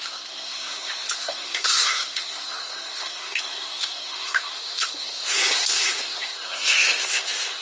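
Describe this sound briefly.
Close-up eating sounds: wet chewing, lip smacks and squelches from a mouthful of rice and greens, coming in short irregular bursts over a faint steady high tone.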